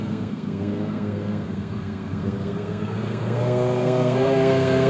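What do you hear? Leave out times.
Off-road Suzuki Jimny engine revving under load as the 4x4 climbs a rutted dirt track.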